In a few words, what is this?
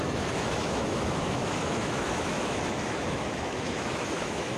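surf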